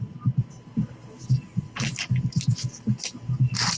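Trading cards being handled and shuffled in the hands: soft scattered taps, thumps and clicks of card stock, busier in the second half.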